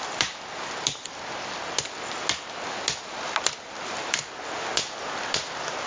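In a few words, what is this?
knife chopping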